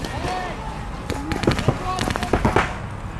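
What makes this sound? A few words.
paintball gun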